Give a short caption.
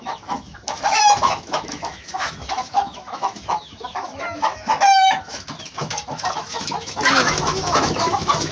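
Chickens clucking and squawking in alarm in the coop.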